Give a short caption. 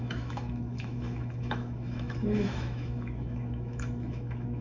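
Eating sounds: quiet chewing and scattered clicks of utensils on a plate.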